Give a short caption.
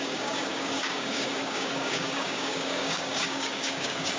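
Plastic fish scaler scraping scales off a whole fish on a wooden chopping block.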